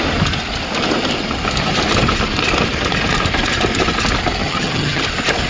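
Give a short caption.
Downhill mountain bike rolling fast over a rocky, rooty dirt trail: a continuous rattle of tyres on dirt and rock, chain and frame, broken by frequent sharp knocks.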